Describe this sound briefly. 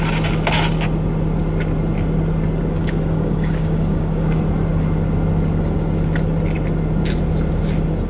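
A person chewing and biting McDonald's fries and a burger, with scattered short crunches and scrapes.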